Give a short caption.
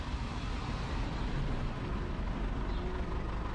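An SUV driving up and passing close by.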